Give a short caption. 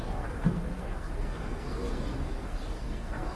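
Cape sparrows chirping.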